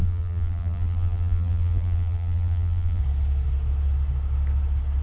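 Steady low rumble of a 50-ton Vulcan rotator wrecker's diesel engine, running to power the hydraulics while it holds a suspended load.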